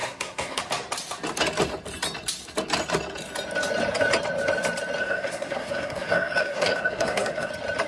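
Rapid metallic clicking and tapping of workshop metalwork on sheet-metal clip parts. About three and a half seconds in, a steady machine hum with a whine joins it.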